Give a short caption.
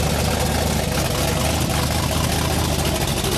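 Supercharged big-block Chevrolet V8 with a blower through the hood, idling steadily.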